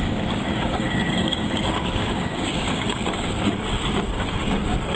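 Small steam tank locomotive moving slowly past at close range, a steady mix of rail and running noise.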